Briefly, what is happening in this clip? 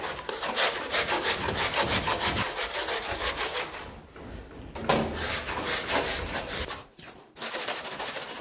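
Hand scraper rasping in rapid, repeated strokes along the joint between the floor tiles and the foot of the wall.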